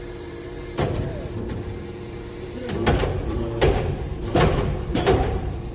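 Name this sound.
briquetting press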